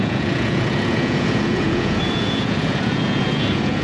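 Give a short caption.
Kawasaki Z900 inline-four motorcycle with a full-system exhaust, running at low speed in city traffic: a steady mix of engine, exhaust and road noise.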